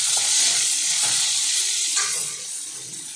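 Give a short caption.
Crushed coconut mixture sizzling as it goes into hot oil in a wide Kerala cheenachatti pan.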